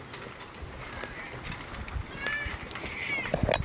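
Wheeled casket cart being pushed out through a doorway: a few faint squeaks in the second half, then several sharp clunks near the end.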